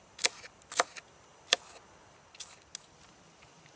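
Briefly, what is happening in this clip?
Knife chopping stuffed, bacon-wrapped jalapeños on a cutting board.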